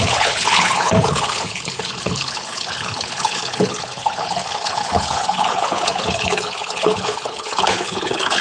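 Kitchen tap running into a sink while sliced bamboo shoots are rinsed, water pouring and splashing through a strainer into a plastic bowl, with a few light knocks.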